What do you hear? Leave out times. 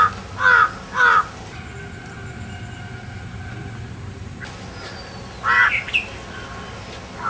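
A bird calling in short, repeated calls.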